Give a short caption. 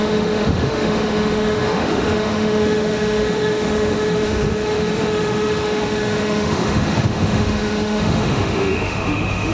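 Steady drone of ship's machinery.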